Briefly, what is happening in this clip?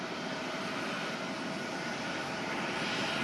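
Airbus A340-600 airliner on its take-off roll, its four Rolls-Royce Trent 500 jet engines running at take-off power.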